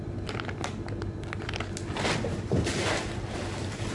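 Plastic bag packaging crinkling and rustling as it is handled, with scattered small clicks and a few fuller rustles around the middle.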